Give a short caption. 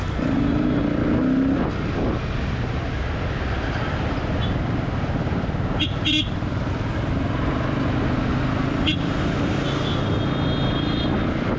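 Yamaha R15's single-cylinder engine pulling away and accelerating through the gears, its pitch climbing in stretches and dropping at each shift, over steady traffic noise.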